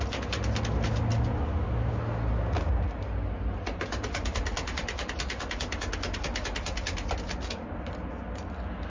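A deck of Kipper fortune-telling cards being shuffled by hand: a fast run of papery clicks and slaps from the card edges, thinning out near the end, over a low steady rumble.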